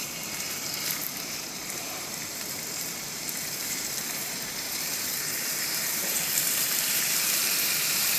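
Marinated pork skewers sizzling on an oiled non-stick griddle pan over medium heat: a steady frying hiss that grows a little louder in the second half as another skewer goes down.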